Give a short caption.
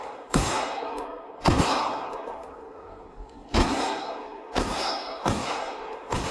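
Bul Armory SAS II Comp 3.25 9mm compensated pistol firing 124-grain hollow points.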